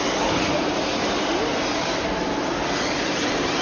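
Electric RC buggies racing: the whine of their motors rising and falling over a steady wash of tyre and running noise.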